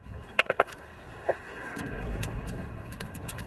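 A few sharp wooden clacks as pieces of split kindling are handled on a wooden chopping block, then a low rumble with scattered sharp crackles from a small wood fire in a metal box stove.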